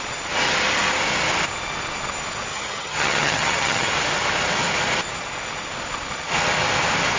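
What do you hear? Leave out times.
Sawmill saw cutting boards from a muddy meranti log, running continuously.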